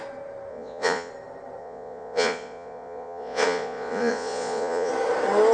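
Metal being hammered: four sharp clangs a little over a second apart, heard from the show playing in the room. A voice comes in near the end.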